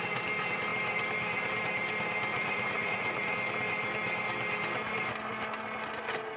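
Starfrit electric spiralizer's motor running with a steady whine as it cuts a carrot into spiral noodles; the sound changes slightly a little over five seconds in.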